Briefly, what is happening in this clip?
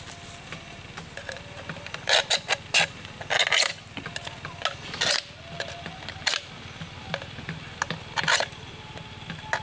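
Knife blade cutting and scraping into an aluminium soda can.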